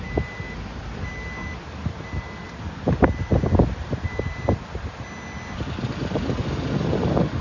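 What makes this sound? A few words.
reversing alarm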